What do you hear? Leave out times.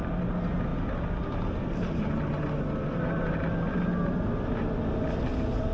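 Heavy wind buffeting on a camera microphone riding at speed on a Ryvid Anthem electric motorcycle, with a steady rumble. Faint humming tones drift up and down in pitch underneath.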